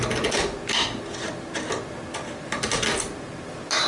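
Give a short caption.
Metal lockpicking tools clicking and scraping against a Bricard Supersureté lock cylinder as a flat tension tool and a lever pick are slid into its keyway. The sharp clicks come in three short clusters.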